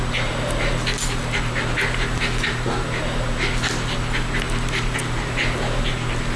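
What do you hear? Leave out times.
Welsh Terrier panting as she rolls and wriggles on her back on a carpet, with scratchy scuffs and rustles from her damp coat rubbing the rug. A steady low hum runs underneath.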